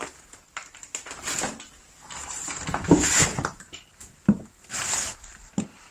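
Irregular knocks, scrapes and rustles of people moving about through scattered debris, with two sharper knocks near the middle.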